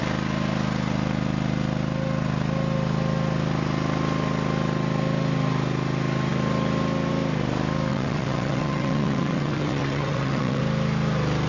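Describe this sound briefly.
Ingersoll 7020L garden tractor engine running steadily at an even speed while the tractor drives and works its front loader.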